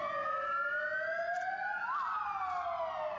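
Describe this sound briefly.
Sirens of two fire vehicles, a GBA fire engine and a light bus, wailing together on an emergency departure.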